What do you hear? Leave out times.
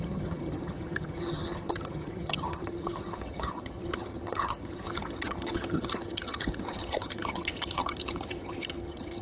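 Shiba Inu crunching and gnawing on boiled chicken carcass bones: irregular sharp cracks of bone.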